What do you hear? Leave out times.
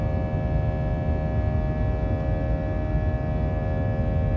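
Airbus A319's IAE V2500 turbofan engines at takeoff-climb thrust, heard from the cabin beside the wing: a steady roar carrying a chord of many held tones, the multi-tone 'engine symphony' of the IAE engine.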